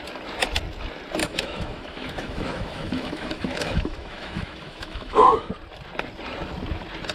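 Mountain bike being ridden on a trail: a steady rush of tyre and wind noise with scattered sharp knocks and rattles from the bike, and one brief louder sound a little past the middle.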